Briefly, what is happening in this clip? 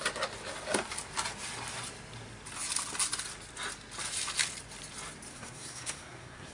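Paper rustling and shuffling, with scattered light clicks and taps, as loose papers and ephemera are rummaged through on a tabletop.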